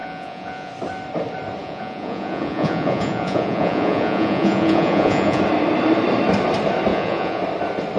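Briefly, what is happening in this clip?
Japanese level-crossing alarm bell ringing steadily in a rapid repeating pattern.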